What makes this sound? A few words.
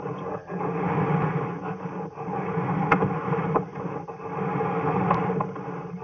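sewer camera cable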